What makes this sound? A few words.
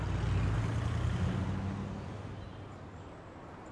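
street traffic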